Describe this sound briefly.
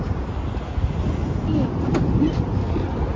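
Outdoor roadway ambience: a steady rumble of passing traffic.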